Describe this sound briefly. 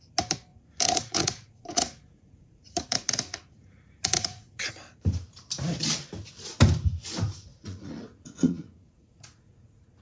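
Irregular handling noise: knocks, clicks and clothing rustle as a person moves around with a cordless drill and kneels down at a floor foot pedal.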